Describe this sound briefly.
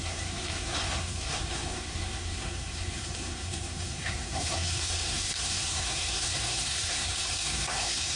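Garlic slices and ground meat sizzling in oil in a nonstick frying pan while a wooden spatula stirs them.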